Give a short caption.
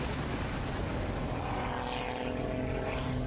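Aerobatic biplane's piston engine and propeller droning, its pitch wavering and slowly dropping as it manoeuvres.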